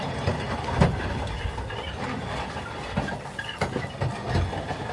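A metal casket is slid and set onto the metal rails of a graveside lowering device. There is scraping and a run of irregular clanks and knocks, the loudest about a second in.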